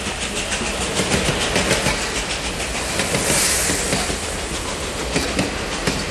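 Passenger train running over a steel truss bridge: a steady rumble with rapid, irregular clicking of the wheels over the rail joints.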